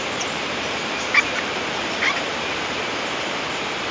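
Two brief, high guinea-pig-like squeaks from young Australian swamp rats, about a second apart, over a faint steady hiss.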